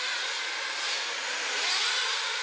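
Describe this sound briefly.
Several radio-controlled off-road racing cars running together, their motors' high-pitched whine rising and falling over and over as they accelerate and brake around the track.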